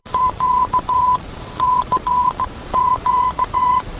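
Morse code sent as a steady tone of about 1 kHz, keyed in dash-and-dot groups that repeat about once a second, received over shortwave radio with a faint hiss beneath. It is a CQ DX call, the station's signal calling to distant listeners and radio amateurs.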